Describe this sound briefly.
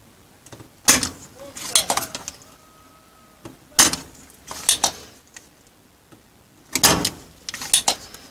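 Scattered clicks and light metallic clatter of a soldering iron and small tools being handled and set down on the workbench, coming in irregular clusters with pauses between.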